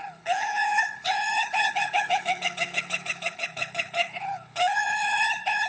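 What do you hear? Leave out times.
Rooster crowing again and again.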